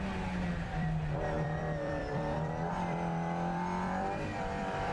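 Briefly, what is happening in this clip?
Classic Mini's A-series four-cylinder engine heard from inside the cabin, driven hard on a hillclimb run. Its note climbs under full throttle and drops sharply at each gear change or lift for a corner, over and over.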